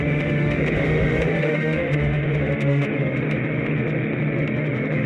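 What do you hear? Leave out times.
Electric motors and propellers of a Y6 hexacopter in flight, recorded from the camera on board. They make a steady, loud drone of several close tones over a propeller hiss, the pitch shifting slightly as it manoeuvres.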